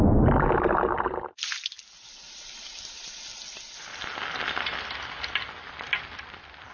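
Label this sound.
frying food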